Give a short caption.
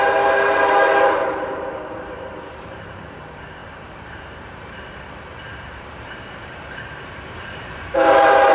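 A Norfolk Southern diesel freight locomotive approaches with a low engine rumble.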